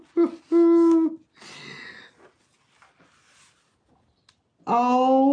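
A woman laughing and making wordless vocal sounds: short chuckles at the start, a steady held hum about a second in, and a breathy laugh. A long falling 'oh' comes near the end.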